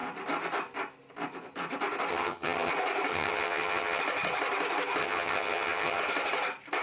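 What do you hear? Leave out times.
Pull saw cutting through a thin wooden dowel.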